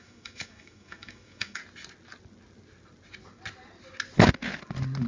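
Sparse light clicks and taps, then a single sharp knock about four seconds in.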